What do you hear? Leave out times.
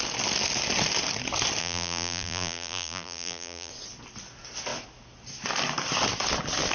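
A bag crinkling and rustling as a can wrapped in it is unwrapped by hand.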